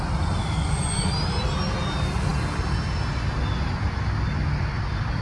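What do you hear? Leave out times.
Battery-electric RC Corsair model plane flying at a distance: a faint, steady motor-and-propeller drone over a low rumble, with slight rises and falls in pitch as it passes.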